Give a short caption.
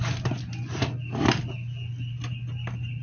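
An analog multimeter and its test probes being handled and moved about over the open microwave's chassis: a few light clicks and knocks.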